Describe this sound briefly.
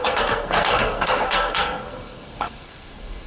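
Metal scaffold fittings being fixed to a wall: a cluster of clinks and knocks.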